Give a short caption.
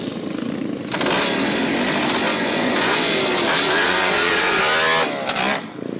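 Vintage motocross motorcycle engines running and being revved.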